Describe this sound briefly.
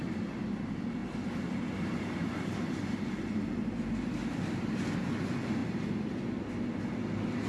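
Container flat wagons of a freight train rolling past: a steady rumble of steel wheels on the rails, broken by occasional clicks as the wheels pass over rail joints.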